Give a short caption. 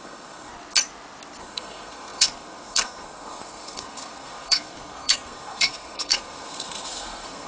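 Sharp clicks from a Singer Featherweight 222K sewing machine being worked by hand.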